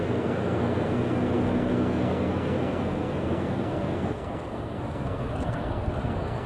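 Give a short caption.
Jet airliner engines. First an Airbus A321 rolls along the runway with a steady hum of several tones.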